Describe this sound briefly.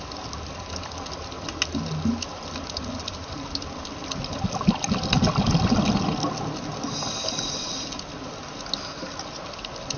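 Scuba regulator breathing underwater.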